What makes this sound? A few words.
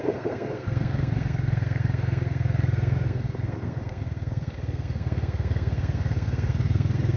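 motor scooter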